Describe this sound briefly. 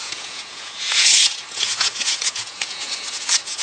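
A deck of Memento Mori playing cards being handled.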